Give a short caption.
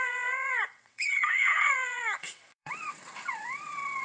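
Puppies howling: one puppy gives about four short, wavering howls.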